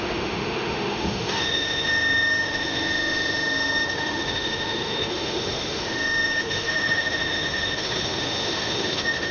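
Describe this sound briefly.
The milling spindle of a Kongsberg cutting table whines at a steady high pitch as it cuts a groove into a thick plastic core board.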